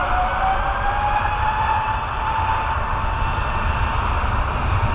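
Airbus A320neo's Pratt & Whitney PW1100G geared turbofan engines whining on the runway, the pitch rising over the first couple of seconds and then holding steady, over a low rumble.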